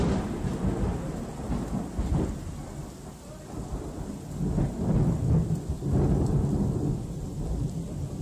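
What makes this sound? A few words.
thunder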